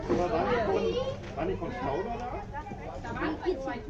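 A group of children's voices talking and calling over one another.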